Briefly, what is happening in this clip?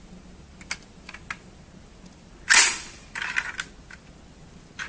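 Small clicks and taps from handling a die-cast metal Volkswagen New Beetle RSi model car and working its opening doors.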